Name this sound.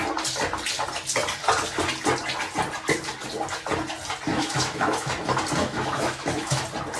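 water splashing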